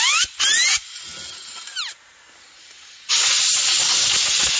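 Compressed-air blow gun blasting air into a chainsaw bar to clear out dirt. Two short bursts of hiss in the first second, each with a rising whistle, then a long continuous blast from about three seconds in.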